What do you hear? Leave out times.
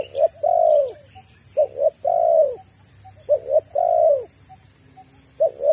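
Female spotted dove cooing over and over.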